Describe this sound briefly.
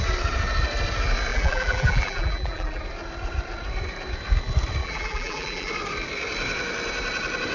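Electric motor and gears of a Traxxas TRX-4 Sport RC crawler whining, the pitch wavering as it crawls over rocks.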